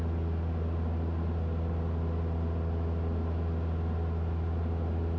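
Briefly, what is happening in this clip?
Cessna 172's piston engine and propeller droning steadily in flight, heard inside the cabin: a constant low hum with steady higher tones above it, not changing in pitch or level.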